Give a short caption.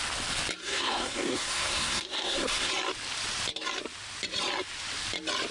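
Sliced red onions sizzling as they fry in hot mustard oil in a pan while being stirred, with several sharp clicks at irregular moments.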